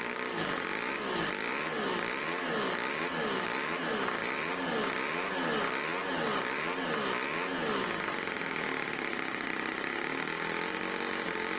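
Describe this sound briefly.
Homemade single-cylinder four-stroke model engine with a rotary valve and two independent valves, revved by hand on a test bench.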